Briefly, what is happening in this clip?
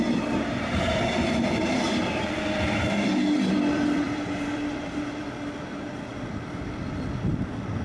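DB class 112 electric locomotive and its double-deck coaches passing close by.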